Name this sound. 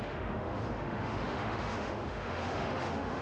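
jet engine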